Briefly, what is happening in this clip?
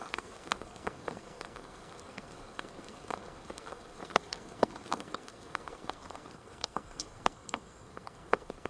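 Raindrops ticking irregularly on a tarp shelter.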